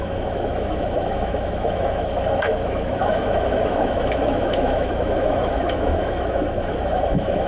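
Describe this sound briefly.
Underwater pool sound picked up by a submerged camera: a steady, muffled rushing and gurgling of water stirred by swimmers.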